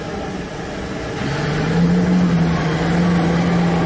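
Large loaded mining haul truck driving past, its diesel engine running with a steady low drone that grows louder about one and a half seconds in.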